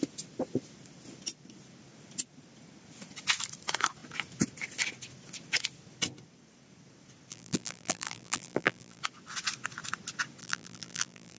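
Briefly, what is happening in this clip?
Close-up food-handling sounds: crinkling packaging, a clear plastic food box handled and opened, and small treats and a plastic scoop set down on small ceramic dishes with light clicks and clinks. They come in irregular clusters with short pauses.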